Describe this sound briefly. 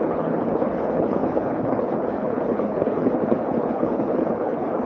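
Heavy rain falling steadily, heard from inside a room, with a few faint ticks of single drops here and there.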